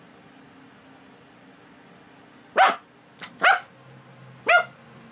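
Rottweiler puppy giving three short, high-pitched barks about a second apart, starting about halfway through, with a faint yip between the first two.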